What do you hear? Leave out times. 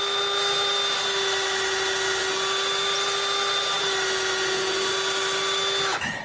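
Cordless drill running at a steady speed with a small bit, boring a pilot hole for a finish nail in a thin wooden cabinet face frame.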